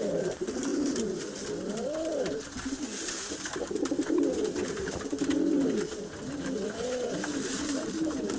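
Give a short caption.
Domestic pigeons cooing, several birds overlapping in low, warbling coos that rise and fall in pitch without a break.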